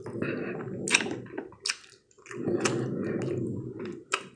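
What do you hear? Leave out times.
Close-up chewing and wet lip smacks of a person eating a sauced fried chicken wing, pulling the meat off the bone; the breading is soft, not crispy, so there is no crunch. Several sharp smacks stand out.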